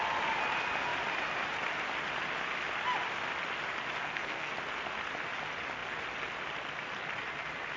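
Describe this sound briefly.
Large arena audience applauding steadily.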